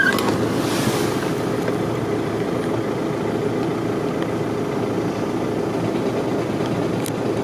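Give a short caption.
Car engine idling with a steady low hum.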